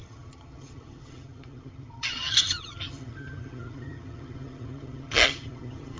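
Low steady hum inside a car, with a short wavering sound about two seconds in and a brief rustle of the phone being handled just before the end.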